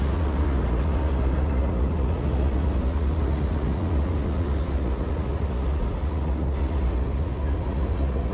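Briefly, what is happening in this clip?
Freight train tank cars rolling past at speed on the near track: a loud, steady rumble of steel wheels on rail, with the clickety-clack of wheels over rail joints standing out now and then.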